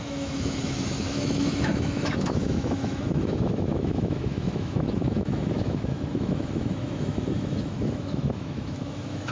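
Caterpillar 329D L excavator's diesel engine running under hydraulic load as its rotating crusher attachment closes its jaws and turns in the air. The engine grows louder about half a second in and eases back near the end.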